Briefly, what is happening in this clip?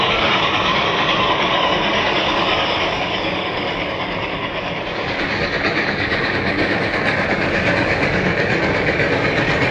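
Reading & Northern 425, a 4-6-2 Pacific steam locomotive, working with a fast, even exhaust beat.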